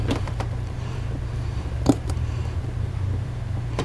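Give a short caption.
Handling noises from a rubber buckle overshoe being pulled on over a work boot: scattered sharp clicks and short rubbing and rustling sounds as the rubber is worked and its metal buckle clasps are handled, over a steady low hum.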